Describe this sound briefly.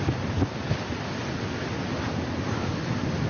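Wind buffeting the microphone over the steady rush of water past a moving boat's hull.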